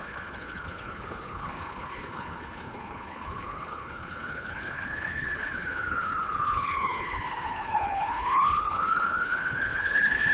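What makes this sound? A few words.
siren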